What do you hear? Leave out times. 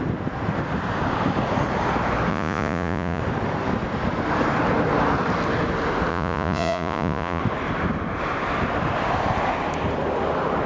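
M62 diesel locomotive's two-stroke V12 engine running loudly as it passes close.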